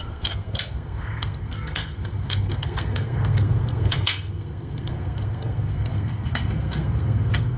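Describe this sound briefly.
Sharp, scattered clicks and taps of hard plastic as a computer mouse's shell and inner parts are handled and fitted together, over a steady low hum.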